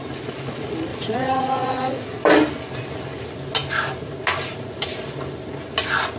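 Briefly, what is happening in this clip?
A metal ladle stirring chicken and tomatoes in a metal wok, scraping and clanking against the pan over a steady sizzle from the simmering dish.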